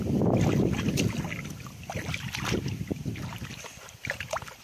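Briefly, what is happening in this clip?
Wet mud and shallow muddy water sloshing and squelching as a person wades and gropes through it by hand.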